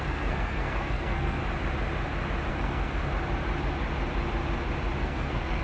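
Large diesel coach engine idling steadily, a constant low rumble with an even pulse.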